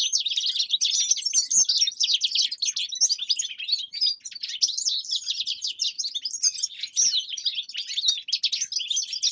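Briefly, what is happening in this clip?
Caged finches, European goldfinches and Eurasian siskins among them, twittering and singing over one another in a dense, unbroken chorus of quick high chirps and trills.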